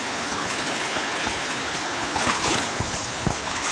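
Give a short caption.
Shallow stream water flowing and rippling over river rocks, as a steady rushing.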